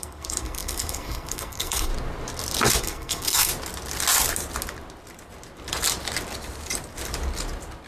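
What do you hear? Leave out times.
Foil trading-card pack being torn open and crinkled by hand.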